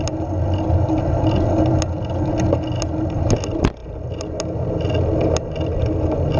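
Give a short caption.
Recumbent trike rolling along a rough, patched asphalt trail: steady rolling noise with frequent sharp clicks and rattles as it goes over the bumps.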